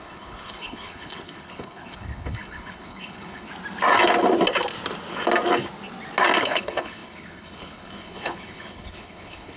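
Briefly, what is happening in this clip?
Wild Asian elephant trumpeting.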